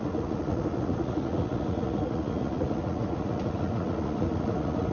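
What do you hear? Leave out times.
Small diesel shunting locomotive's engine running steadily with a low drone while it shunts a short rake of stock.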